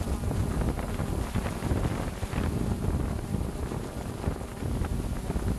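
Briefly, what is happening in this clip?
Camera drone's electric motors and propellers whirring steadily, a buzzing hum whose pitch wavers a little as the drone manoeuvres, with wind buffeting the microphone.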